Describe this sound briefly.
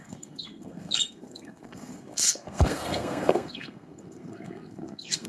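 Pet budgerigars chirping in short, sharp, high calls scattered through the cage.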